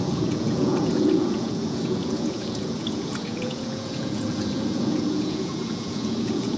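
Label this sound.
fountain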